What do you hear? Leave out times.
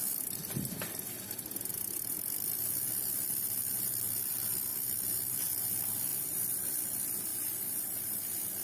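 7-speed threaded bicycle freewheel ticking as the rear wheel coasts, its pawls clicking in a fast, even stream. This is the stock, unmodified freewheel, whose ratchet is quiet rather than a loud buzz.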